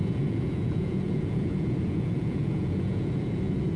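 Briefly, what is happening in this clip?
Steady jet airliner cabin noise on final approach: engine and rushing air heard from a window seat beside the engine, a deep even rumble with a faint high whine over it.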